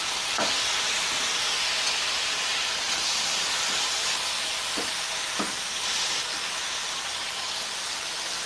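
Squid stir-fry sizzling steadily in sweet-and-sour sauce in a nonstick frying pan, stirred with a wooden spatula that knocks lightly against the pan a few times.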